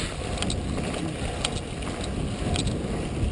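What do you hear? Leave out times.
Wind rushing over the microphone of a bicycle coasting fast downhill on asphalt.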